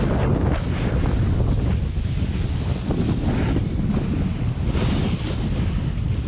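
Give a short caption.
Strong wind rumbling and buffeting an action camera's microphone while a kiteboard rides through surf, with the hiss of whitewater and several sharper splashes of spray.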